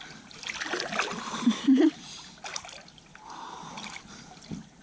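Swimming strokes splashing and swishing in open lake water. Two short, sharp gasps come a little under two seconds in, from the shock of very cold water, and the water sounds grow quieter afterwards.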